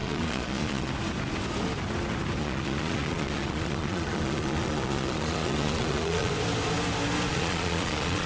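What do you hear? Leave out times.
Dirt super late model's V8 racing engine at full throttle, heard from inside the car's cockpit.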